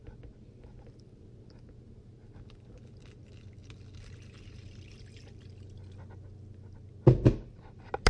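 Brine being poured into a plastic zip-top bag, a soft trickle of liquid. Near the end there are two sharp, loud knocks about a second apart.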